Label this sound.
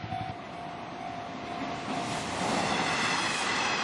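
level crossing bell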